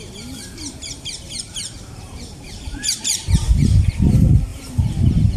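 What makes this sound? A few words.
bird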